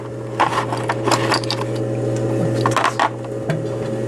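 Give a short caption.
Small bench lathe running with a steady motor hum as fountain-pen parts are turned.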